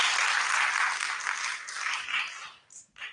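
Audience applauding, the clapping thinning out and fading away about two and a half seconds in, with a few last separate claps near the end.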